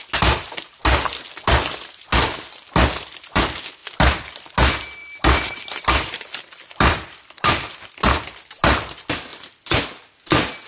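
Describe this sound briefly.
A metal shovel blade chopping into bamboo stalks.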